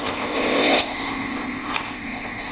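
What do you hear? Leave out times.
Mountain bike descending a loose gravel track: tyres crunching over the stones, with about seven sharp knocks from the bike as it hits bumps.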